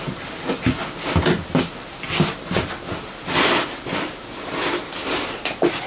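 A terry towel being spread and tucked into a cardboard box: fabric rustling and swishing, with soft irregular bumps of hands against the cardboard.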